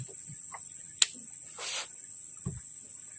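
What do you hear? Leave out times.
A cast with a baitcasting rod and reel.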